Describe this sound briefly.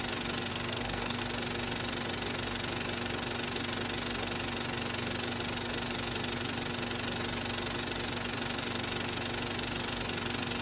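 Cine film projector running steadily: a constant motor hum with the rapid mechanical clatter of the film being driven through the gate.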